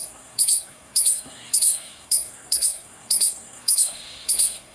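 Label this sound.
squirrel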